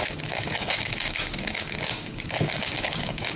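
A 3x3 Rubik's Cube being scrambled quickly by hand: rapid, irregular clicking of its plastic layers turning, about four or five clacks a second, stopping shortly before the end.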